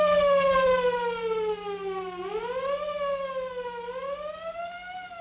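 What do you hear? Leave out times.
Ambulance siren wailing, its pitch rising and falling slowly.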